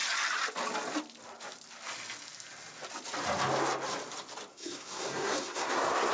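Pressure-washer jet spraying against the rusty sheet-metal underside of a 1965 VW Beetle body: a loud, spattering hiss that swells and dips as the stream moves across the panels.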